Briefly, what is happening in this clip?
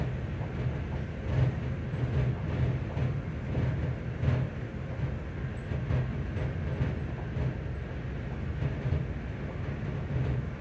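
Cabin noise of a ScotRail Class 334 electric multiple unit running at speed: a steady low rumble of wheels on rail, with scattered light clicks from the track.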